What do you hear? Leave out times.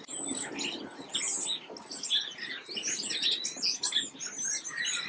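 Many small songbirds chirping at once: a dense, continuous chorus of quick high chirps and short downward-sweeping calls.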